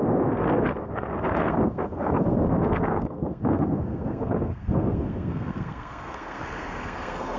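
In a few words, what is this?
wind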